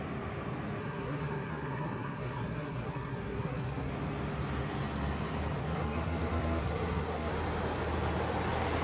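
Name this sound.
road traffic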